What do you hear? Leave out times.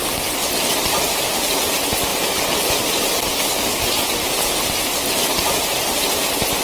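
Steady, dense rain hiss with no pauses in the rainfall itself.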